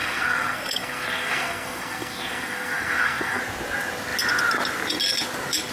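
Sprite, a lemon-lime soda, poured from a plastic bottle into two glasses over ice, fizzing as it foams up. Crows caw in the background, and a few sharp clicks come near the end.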